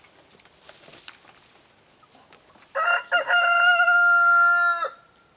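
Rooster crowing once. The crow starts about three seconds in with a broken opening, then holds one loud, steady note for over a second before cutting off.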